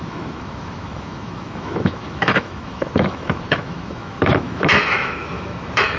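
Metal field gate knocking and rattling as horses lean and push against it: a string of short clanks, the loudest cluster about four and a half to five seconds in, one of them ringing briefly.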